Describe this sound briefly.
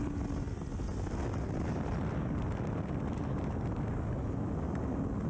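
Kawasaki Ninja 400 parallel-twin engine with an aftermarket full exhaust running under load at speed on track, largely buried under heavy wind noise on the microphone.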